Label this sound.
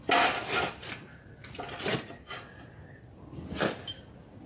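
tire iron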